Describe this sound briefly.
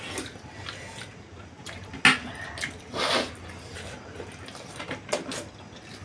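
Eating sounds: noodles being slurped and chewed, with a few light clicks of forks against plates.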